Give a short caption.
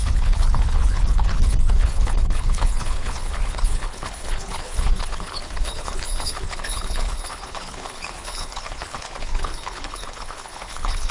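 Mules' hooves clip-clopping at a walk on a paved lane as teams pull covered wagons past.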